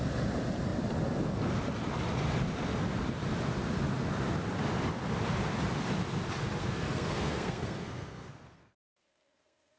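Ocean surf: a loud, steady wash of breaking waves that fades out about nine seconds in.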